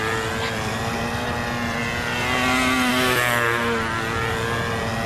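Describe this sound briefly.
Small engine of a model Sterling PT-1T biplane running steadily in flight.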